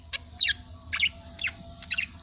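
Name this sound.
budgerigar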